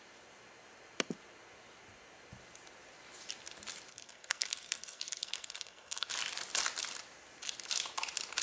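Crinkly foil wrapper of a trading-card pack being torn open and handled, in irregular crackling bursts that start about three seconds in, after a single sharp click.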